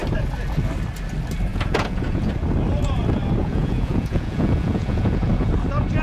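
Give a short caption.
Boat engine running steadily under heavy wind noise on the microphone and water wash, with a few sharp clicks.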